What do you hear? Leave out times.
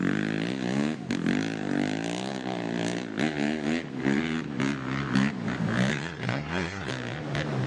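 Two-stroke dirt bike engines revving hard under load, their pitch rising and falling constantly.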